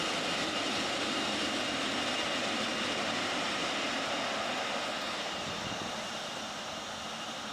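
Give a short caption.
Boeing 777-200F freighter's twin GE90 turbofans running at taxi power: a steady jet rush with a high whine on top. The sound fades gradually as the jet moves away.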